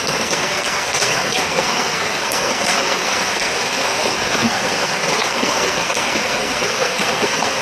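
A person eating rice and beef curry by hand, chewing with scattered soft clicks and smacks over a steady hiss.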